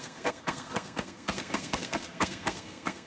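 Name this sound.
fireworks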